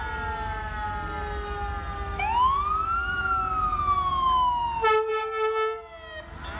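Fire engine and ambulance sirens sounding together in several overlapping wails. About two and a half seconds in, one siren winds up sharply and then slowly coasts down. Near the end, a horn blasts for about a second.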